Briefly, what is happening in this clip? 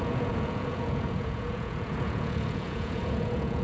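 Daihatsu Rocky's 1.0-litre turbo three-cylinder engine running steadily, heard through a microphone in the engine bay, as the car slows down. A low rumble carries a steady tone and eases slightly in loudness.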